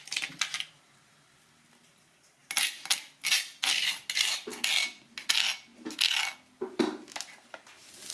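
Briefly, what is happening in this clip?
A metal spoon scraping and knocking against a stone mortar, a string of sharp clicks and scrapes as spice paste is scooped out.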